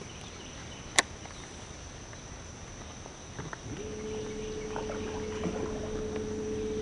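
Electric trolling motor starting up about three and a half seconds in and then humming steadily, under a constant high insect drone from the swamp. A single sharp click comes about a second in.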